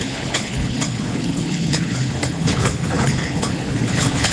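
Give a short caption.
Vegetables sizzling on a hot iron griddle while two metal spatulas scrape, tap and click against the plate as they are tossed.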